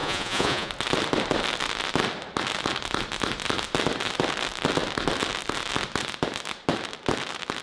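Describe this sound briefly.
Rubro Heavy Legend Color Rush, a 120-shot 18 mm firework cake, firing in rapid succession: a dense, continuous run of shots and pops with crackling from the bursting stars.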